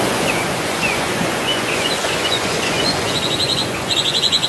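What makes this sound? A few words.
ocean surf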